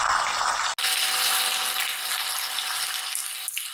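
Pork belly frying in a pan with minari and mushrooms: a steady sizzle with a few sharp crackles and pops in the second half.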